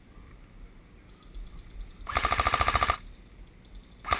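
Airsoft rifle firing on full auto: a burst of about a second, about two seconds in, then a second short burst near the end, each a fast stream of shots over a steady whine.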